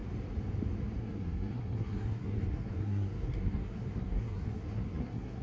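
Low, steady rumble of a car's engine and tyres heard from inside the cabin as it rolls forward at low speed, growing a little louder just after the start.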